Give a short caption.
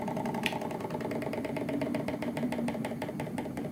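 Small gas-heated Stirling engine generator running with a rapid, even mechanical clatter, working against the load of charging a capacitor that is being connected on and off to keep the engine from stalling.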